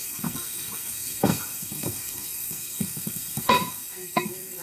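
A spatula scraping and knocking against a stainless steel stand-mixer bowl as meatloaf mixture is worked out of it: several scattered knocks, the loudest about three-quarters of the way through with a brief metallic ring.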